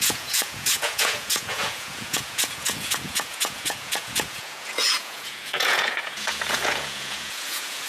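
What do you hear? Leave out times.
Kitchen knife chopping red onions on a wooden stump block.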